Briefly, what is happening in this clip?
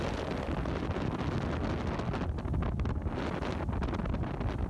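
Loud wind buffeting the microphone aboard a Bayliner Capri runabout underway at speed, over the rush of water and the drone of its 3.0 MerCruiser 135 hp engine.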